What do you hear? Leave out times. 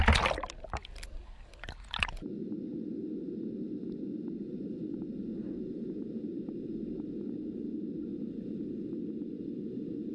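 Muffled underwater sound of a swimming pool picked up by a submerged GoPro action camera: a low, steady water rumble with the higher sounds cut away.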